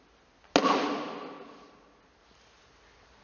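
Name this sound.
drum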